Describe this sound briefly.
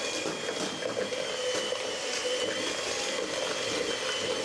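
Electric hand mixer running steadily with a thin high whine, its beaters whisking cake batter while flour, starch and baking powder are poured in and beaten into the creamed butter, sugar and eggs.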